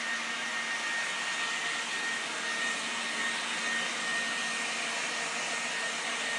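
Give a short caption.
Corded electric leaf blower running steadily with a high whine.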